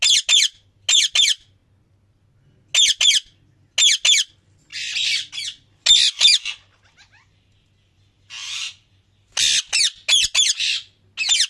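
Lutino Indian ringneck parakeet calling: loud, shrill, rapid squawks in short bursts of two or three, mixed with a few longer harsh screeches, with pauses of a second or more between the bursts.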